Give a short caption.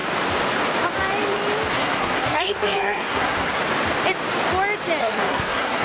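Rushing water of a mountain creek cascading over rocks, a steady loud hiss, with a woman's voice in short bursts of talk and laughter over it.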